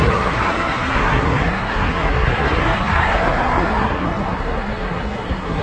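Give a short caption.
Road traffic passing a moving bicycle: several cars swell and fade one after another. Underneath runs a steady low rumble of wind and road noise on a GoPro's microphone.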